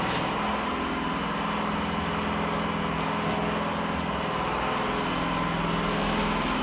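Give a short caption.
A steady machine hum, like an engine or motor running continuously, its low drone slowly swelling and easing.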